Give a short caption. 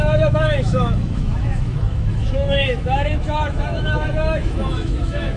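Busy city street: a steady traffic rumble with pedestrians' chatter.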